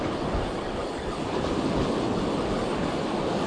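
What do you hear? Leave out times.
Surf breaking and washing up the beach, with wind buffeting the microphone: a steady rushing noise with an uneven, gusting rumble underneath.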